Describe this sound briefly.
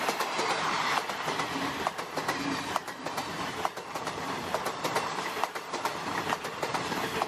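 WAP-7 electric locomotive's horn sounding two blasts.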